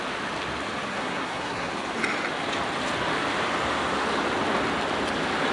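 A steady, even hiss like white noise, getting slightly louder in the second half, with a few faint clicks, the first a little over two seconds in.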